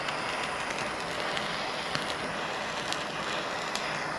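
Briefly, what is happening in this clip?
Handheld gas torch flame hissing steadily as it sears raw yellowtail nigiri, with a few faint clicks along the way.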